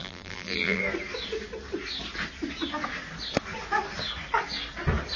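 A puppy whimpering in short, high, falling squeaks, a few a second. There is a sharp click about three and a half seconds in and a low thump near the end.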